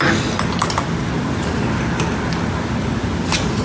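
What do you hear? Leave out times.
Light, irregular clicks and taps of small metal fuel-pump parts being handled.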